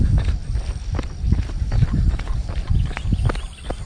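Running footsteps on a paved path, picked up by a hand-held GoPro Hero 7 Black's internal microphone: rhythmic low thumps, two or three a second, over a steady low rumble, with scattered sharp clicks from the camera being jostled.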